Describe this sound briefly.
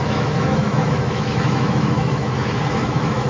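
HEM V140HM60 vertical tilt-frame bandsaw running: a steady mechanical hum with a hiss over it, holding even without change.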